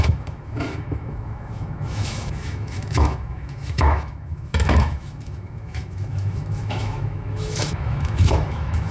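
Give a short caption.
Kitchen knife slicing bell pepper and onion on a wooden cutting board.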